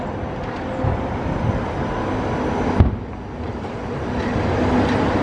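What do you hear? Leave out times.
Walt Disney World monorail train passing close by.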